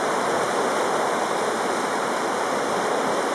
Water processing plant tower at Paljassaare
On top of the water processing plant tower, Paljassaare peninsula.
Tallinn, Estonia